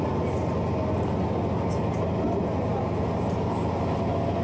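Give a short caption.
Diesel railcar engine under load as the train pulls away from a station and gathers speed, heard from inside the car: a steady drone whose pitch slowly rises.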